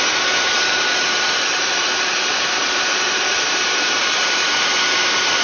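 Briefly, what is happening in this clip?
SilverCrest electric stand mixer running steadily at speed, its twin beaters whirring through batter in the bowl, with a steady high motor whine.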